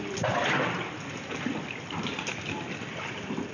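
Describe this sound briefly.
Hand scoop net worked through shallow river water: scattered small splashes and sloshes, with a few sharper splashes or knocks.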